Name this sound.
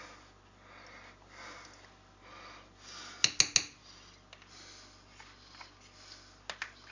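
spoon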